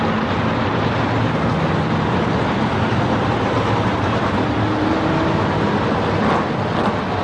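Engines of a field of dirt late model race cars running together at low speed, a loud, steady mixed drone as the cars pace around the track before the start.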